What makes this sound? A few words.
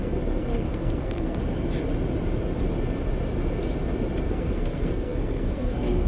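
bus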